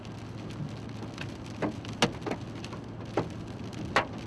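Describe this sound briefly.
Rain pelting a moving car, with irregular sharp knocks of hailstones striking the body and windshield over a low steady hum.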